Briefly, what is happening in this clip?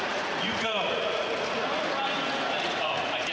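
Several voices talking over one another, amid the steady noise of a crowd in a large hall.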